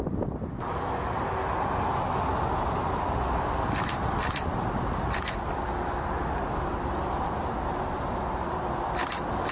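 Distant airliner jet engines running, a steady rumble and rush mixed with wind on the microphone. Six short clicks cut through it, three about four to five and a half seconds in and three near the end.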